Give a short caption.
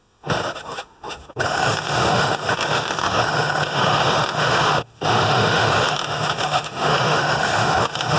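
Scroll saw running fast, its blade cutting through half-inch padauk, a hard, dense wood, over a steady low motor hum. The sound drops out suddenly a few times for a moment.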